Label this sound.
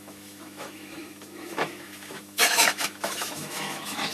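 ukulele sides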